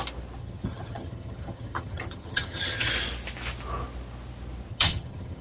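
Guitar cable jacks being pulled from and handled around a noise reducer pedal: a few faint clicks and one louder, sharp pop near the end, over a steady low amp hum.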